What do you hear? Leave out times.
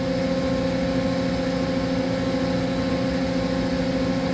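Steady electric hum and whine of a running Toyoda FA 1050 horizontal machining center, made of several fixed tones.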